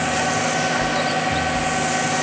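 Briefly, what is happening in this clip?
Concrete mixer truck's engine running steadily with a constant whine while the truck discharges concrete down its chute.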